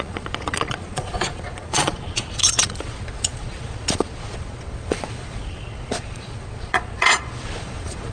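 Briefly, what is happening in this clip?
Traditional brass bar-key padlock being worked open and handled: a run of small, irregular metal clicks and clinks.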